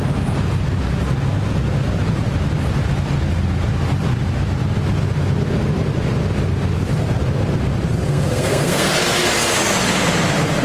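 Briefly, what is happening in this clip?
Car engines and exhausts in a slow procession through an underground parking garage: a steady low rumble.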